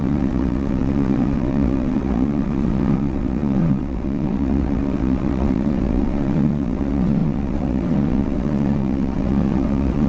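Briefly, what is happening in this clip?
Class 175 diesel multiple unit running at speed, heard from inside the carriage: a steady rumble of wheels on rail with a low engine hum that swells and fades.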